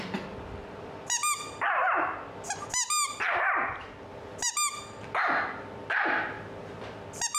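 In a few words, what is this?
dog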